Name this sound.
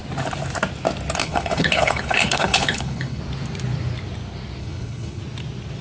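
rooster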